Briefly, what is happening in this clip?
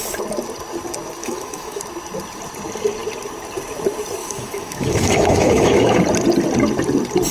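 Scuba diver breathing through a regulator underwater: a short hiss on each inhale.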